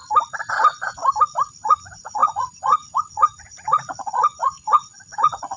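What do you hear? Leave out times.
White-breasted waterhen calling.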